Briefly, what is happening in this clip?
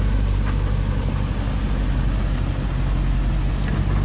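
Diesel engine of a Hoa Mai log truck loaded with acacia logs running steadily as the truck crawls through deep mud on a hill track, with a few faint clicks over it.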